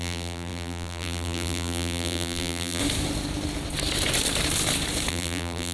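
Mountain bike tyres rolling and skidding over a dirt trail as downhill riders pass close by, a rough noisy rush that swells loudest about three and a half to four and a half seconds in.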